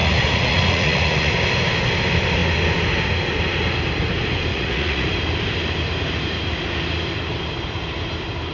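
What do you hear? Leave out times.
JR East KiHa 110 series diesel railcars passing at a distance.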